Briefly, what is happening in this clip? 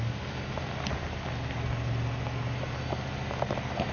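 Chevrolet Silverado ZR2's V8 pulling steadily as the pickup crawls up a steep rocky track in four-high with the rear locker engaged.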